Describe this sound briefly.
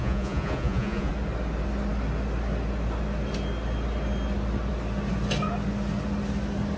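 Steady low hum and rumble inside a funicular railway car.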